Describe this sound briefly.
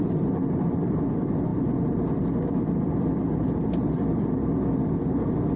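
Steady roar of an airliner's cabin: jet engine and airflow noise heard from a window seat over the wing while the plane descends for landing.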